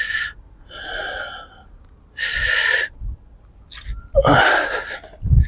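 A man breathing hard close to the microphone: four noisy breaths, each lasting about half a second to a second, spaced about a second apart, the last with a rising voiced edge like a grunt. A short dull thump follows about five and a half seconds in.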